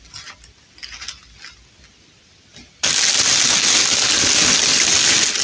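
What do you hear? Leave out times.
Clear plastic bag crinkling and rustling as hands rummage in it, in two long spells.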